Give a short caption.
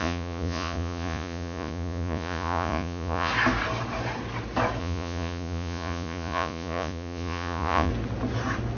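Wooden spatula stirring and scraping thick milk reduced to khoya in a metal pan, in irregular strokes against the pan's bottom and sides, kept going so the mass does not stick to the bottom. A steady low hum runs underneath.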